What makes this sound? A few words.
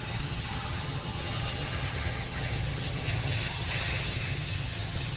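diesel locomotive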